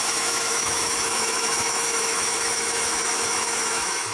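Small electric spice-grinder jar running at full speed with a steady motor whine, grinding roasted lentils and dry red chilies into powder. The motor is switched off and winds down near the end.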